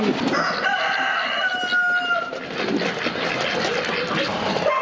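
A rooster crowing once, a single drawn-out call of about a second and a half, starting about a second in. Mixed poultry noises follow.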